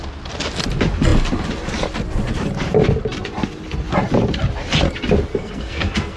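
Two-month-old Central Asian Shepherd puppies playing on a wooden deck: paws scrabbling and knocking on the boards, with a few brief puppy vocal sounds about two and a half and four seconds in.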